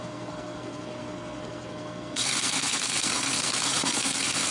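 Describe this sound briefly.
Teletype Model 33 ASR printing at speed, its typing mechanism clattering.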